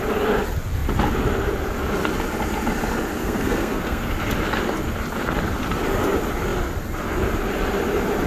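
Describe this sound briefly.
Downhill mountain bike on knobby gravity tyres being ridden down a bikepark trail: a continuous rumbling rush of tyre, trail and wind noise, with a few short quieter moments.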